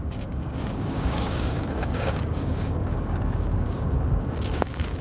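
Hands scraping and digging through dry, gritty sand and cement crumbs, the grit crackling as it shifts, with one sharp click near the end. A steady low rumble runs underneath.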